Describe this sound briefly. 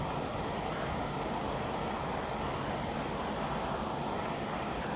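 Rain falling steadily, an even, unbroken rush.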